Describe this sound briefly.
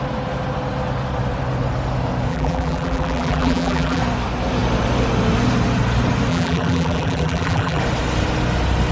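An engine running steadily and slowly getting louder.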